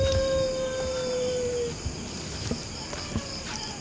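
A single long, steady call held for about two seconds, its pitch dipping slightly as it ends, over the constant chirring of crickets.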